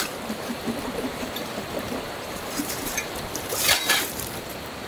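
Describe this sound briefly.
Water splashing and pouring out of glass jars as they are dipped and rinsed in a flowing stream, over the steady rush of the stream, with a few short light knocks in between.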